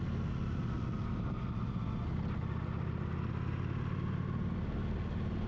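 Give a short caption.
Honda Shadow Spirit VT750's V-twin engine running under way.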